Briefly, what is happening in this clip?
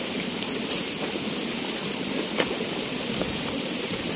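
Steady high-pitched insect chorus, an unbroken drone from many insects, with a few faint scattered clicks.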